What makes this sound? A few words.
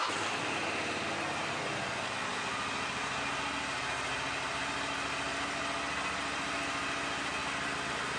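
motorcycle engine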